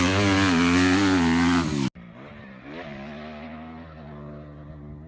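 Dirt bike engine revving loudly up close, its pitch rising and falling with the throttle. It cuts off suddenly about one and a half seconds in, and a quieter, steadier dirt bike engine runs on.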